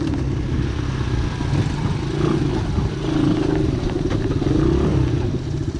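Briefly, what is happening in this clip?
125 cc ATV engines running under load off-road, the revs rising and falling continually as the throttle is worked over rough ground.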